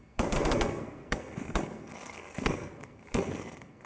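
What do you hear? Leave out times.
Fireworks display.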